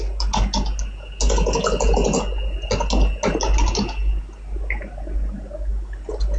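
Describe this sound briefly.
Typing on a computer keyboard in quick bursts of keystrokes, broken by short pauses.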